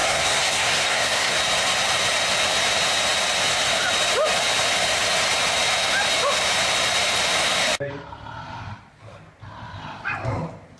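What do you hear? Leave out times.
Handheld electric appliance with a small motor and rushing air running steadily at one constant pitch with a faint whine, starting and stopping abruptly.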